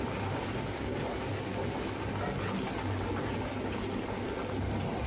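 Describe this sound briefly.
Ground masala paste (vatan) frying in oil in an iron kadhai on low heat: a faint, steady sizzle.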